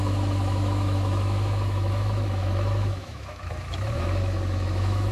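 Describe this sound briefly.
JCB backhoe loader's diesel engine running steadily while the machine works a pile of dirt and stones, with a deep, even hum.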